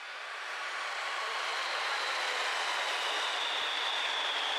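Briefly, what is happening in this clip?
Electric commuter train moving through an underground station.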